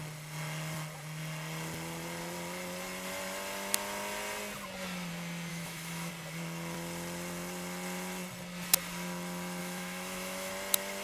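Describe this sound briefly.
KTM X-Bow race car's turbocharged four-cylinder engine heard from the cockpit at full throttle.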